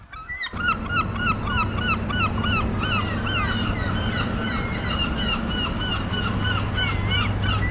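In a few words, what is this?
bird flock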